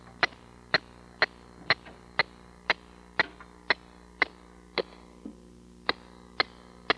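Hammer blows at a steady pace of about two a second, each a sharp single strike, with a brief break a little past the middle.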